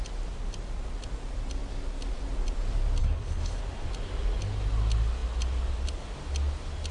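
A deep, low rumbling drone with a clock ticking steadily, a little faster than twice a second.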